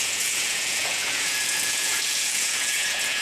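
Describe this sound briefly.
Spoon clinking in a glass and scattered clatter of metal utensils and dishes, a few sharp clinks over steady background kitchen noise.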